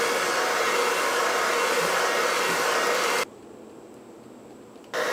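Electric hand mixer running at its lowest speed, beating cake batter in a stainless steel bowl. It stops about three and a half seconds in and starts again near the end.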